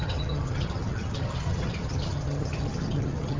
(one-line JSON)
{"title": "Heraklion Yacht Port - on a pier", "date": "2012-09-28 10:04:00", "description": "port ambience. electric box malfunction, forgotten water hose, roar form the nearby airport, horns form the roundabout", "latitude": "35.34", "longitude": "25.14", "altitude": "1", "timezone": "Europe/Athens"}